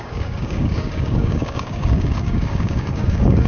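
Wind blowing on the camera microphone while running into a headwind: a loud, uneven low rumble.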